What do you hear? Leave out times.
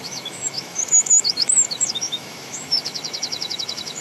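A small songbird singing.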